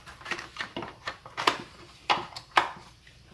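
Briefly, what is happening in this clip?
Hard plastic clicking and knocking: a few light taps as a plastic drum magazine is handled and seated against a gel blaster's plastic body and feed tube.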